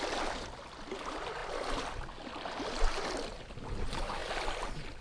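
Creek water swishing and sloshing around a wader's legs in repeated surges, each swell lasting about a second.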